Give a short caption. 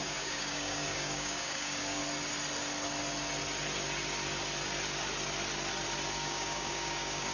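Vibratory bowl feeder running, with clear plastic pen barrels rattling continuously in the bowl: a steady hum under an even rattling hiss.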